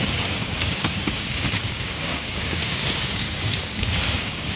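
Erupting volcanic crater spattering lava: a continuous low rumble under a crackling, splashing hiss with a few small pops, a sound like the ocean.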